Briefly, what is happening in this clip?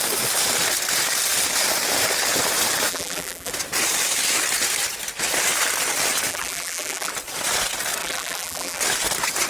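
Plastic stretch film crinkling and rustling as it is handled, with a few brief pauses.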